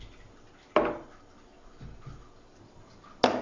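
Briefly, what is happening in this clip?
Three separate knocks of hard objects being set down on a wooden table, a stainless Stanley tumbler among them.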